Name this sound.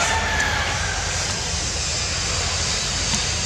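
outdoor ambience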